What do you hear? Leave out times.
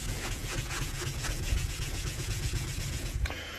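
Wet sponge scrubbing the glass door of a wood stove in rapid back-and-forth strokes, rubbing soapy residue and soot deposits off the glass.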